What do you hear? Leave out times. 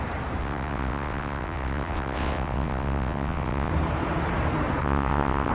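Hose-pipe snow foam gun spraying foam onto a car: a steady hiss over a low rumble.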